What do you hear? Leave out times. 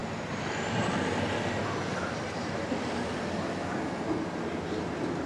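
Heavy diesel machinery at work: a front-end loader's engine running steadily while it handles debris.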